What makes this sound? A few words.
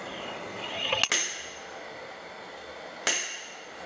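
slide hammer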